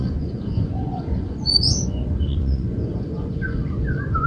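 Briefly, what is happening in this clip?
Small birds chirping over a low steady background hiss.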